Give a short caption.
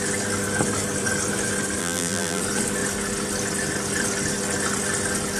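Fish-tank pump humming steadily, with water bubbling and trickling in the tank.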